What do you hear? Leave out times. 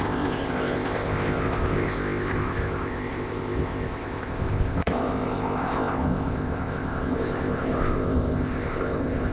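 Police helicopter overhead, its rotor and engine giving a steady drone whose pitch shifts a few times as it circles.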